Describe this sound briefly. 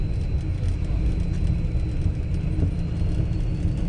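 Jet aircraft heard from inside the cabin: a steady low engine and airframe rumble.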